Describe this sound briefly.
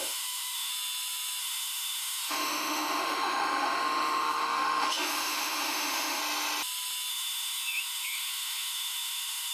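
Metal lathe running with its chuck spinning while a cutting tool turns the tapered tip of a metal rod: a steady machine whine that changes abruptly several times.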